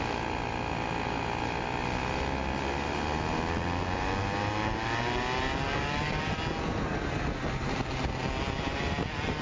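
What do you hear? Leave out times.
A 100cc two-stroke TaG kart engine, heard from on board among other karts' engines.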